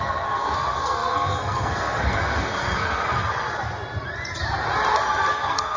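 Basketball bouncing on a hardwood gym court and players' footsteps during live play, over the murmur of the crowd in the gym. The crowd noise swells about four and a half seconds in as a layup goes up.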